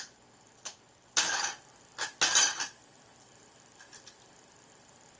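Plastic Lego bricks clicking and clattering as they are handled and pressed together. Two sharp clicks come first, then two longer rattling clatters about a second and a half and two seconds in, then a few faint ticks.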